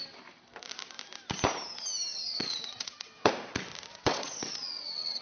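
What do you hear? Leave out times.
Aerial fireworks going off.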